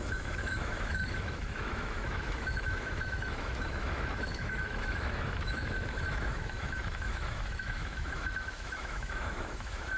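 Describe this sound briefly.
Mountain bike rolling fast over a rough dirt trail: a continuous rumble of tyres and rattling frame shaken into a camera on the bike, with a steady high tone underneath.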